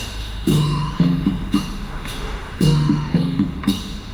In the square, Theater performance, Traffic sound
Nantou County, Taiwan, 18 September 2016, ~16:00